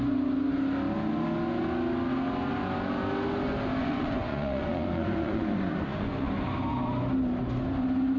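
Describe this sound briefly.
Pro truck race engine heard from inside the cockpit under racing load, revving up through the gears along the straights and dropping off into the turns.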